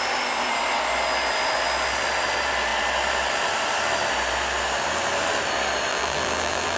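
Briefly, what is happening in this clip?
DeWalt FlexVolt battery chainsaw fitted with a ripping chain, running steadily under load as it rip-cuts lengthwise along a hardwood log. Its high electric whine wavers a little in pitch as the chain bites.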